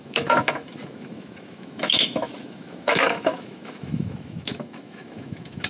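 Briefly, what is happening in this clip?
Irregular sharp knocks and clinks of hard objects being struck or set down.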